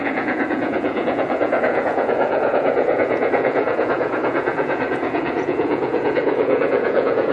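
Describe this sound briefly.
LMS Princess Royal Class 4-6-2 steam locomotive No. 6201 'Princess Elizabeth', a four-cylinder Pacific, working hard on a long climb with its train of coaches. It gets steadily louder as it approaches.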